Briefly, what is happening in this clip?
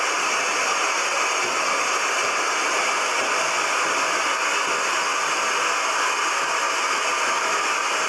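Autometrix 2D ply-cutting plotter running as it cuts carbon-fibre ply shapes: a loud, steady whirring rush with no separate strokes or rhythm.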